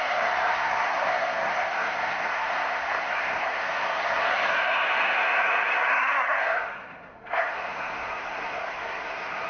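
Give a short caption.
Electric router running and cutting into a wooden door, routing the recess for a door lock.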